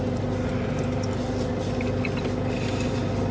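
Steady low hum of a parked vehicle running, heard inside its cabin, with a few faint small clicks over it.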